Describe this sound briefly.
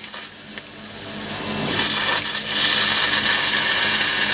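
Fiber laser cutter's cutting head on 12 mm carbon steel.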